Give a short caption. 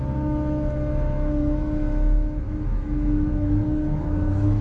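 Bobcat E165 excavator's diesel engine running steadily under hydraulic load, with a steady whine over the engine rumble as heard inside the cab, while the arm digs and swings a loaded bucket.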